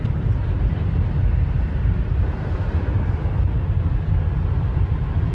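Car driving at highway speed heard from inside the cabin: a steady low road-and-engine rumble with no distinct events.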